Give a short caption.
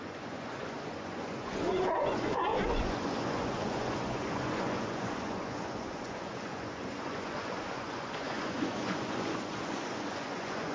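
Ocean waves washing on a shore, a steady surf.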